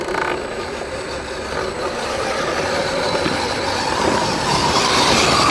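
Electric motor and gear drivetrain of a scale RC Land Rover Defender 90 crawler whining as it climbs a sandy rut, growing steadily louder, then cutting off suddenly near the end.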